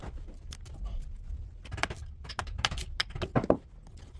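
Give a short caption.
Steel chisel cutting and scraping at the edge of an oak slice, some strokes pushed by hand and some driven by a hammer.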